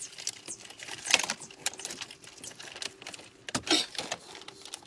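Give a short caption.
Irregular clicks, clinks and light rattles of metal shifter parts and plastic console trim being handled.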